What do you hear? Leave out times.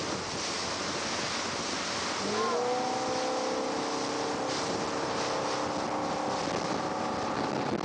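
Speedboat engine running at high speed while towing, under heavy wind buffeting on the microphone and the rush of the boat's wake.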